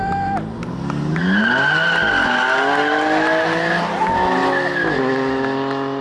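BMW M3 (F80) twin-turbo straight-six revving through a burnout, its rear tyres squealing loudly from about a second in until about four and a half seconds in. The engine revs rise and fall under the squeal, then hold steadier near the end.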